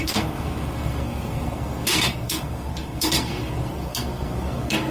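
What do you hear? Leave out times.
Metal tongs clinking and tapping against a grill grate and cast-iron pan as tortillas are turned: an irregular string of short, sharp clicks over a low steady hum.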